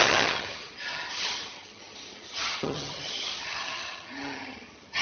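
Actors moving on a stage: a sudden thump just after the start, then rustling of cloth and paper with a few short noisy swells as one actor picks up and handles a letter.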